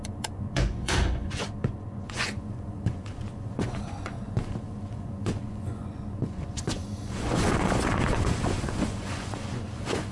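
Slow footsteps, a series of sharp single knocks spaced under a second apart, then a person dropping onto a bed about seven seconds in with a longer rustle of sheets and bedding.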